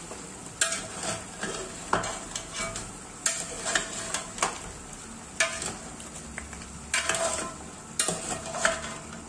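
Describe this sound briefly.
A steel spoon stirring and scraping beef shank and trotter pieces in an aluminium pot, giving irregular metal clinks and scrapes over a low sizzle as the meat fries in its masala.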